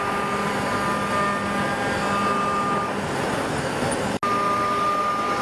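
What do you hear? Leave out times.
5-axis CNC router spindle milling a metal workpiece: a steady high whine over loud, continuous cutting and machine noise.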